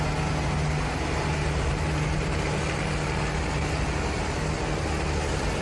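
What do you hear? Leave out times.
A tractor engine running steadily.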